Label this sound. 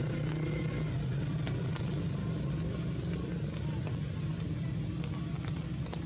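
engine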